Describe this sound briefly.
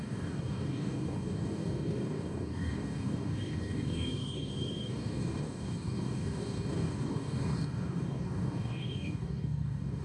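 A pack of motorcycles running at low parade pace, the nearest a 1988 BMW K75 three-cylinder; the engine notes rise and fall in pitch now and then as riders open and close the throttle.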